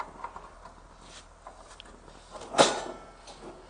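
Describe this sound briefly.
Clatter of a cast-iron loaf pan being handled and lifted off the grates of a gas grill: a run of light clicks and scrapes.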